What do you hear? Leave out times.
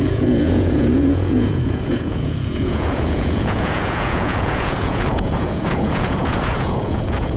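GR8 300 2T two-stroke enduro motorcycle engine running under load while being ridden, its pitch rising and falling with the throttle.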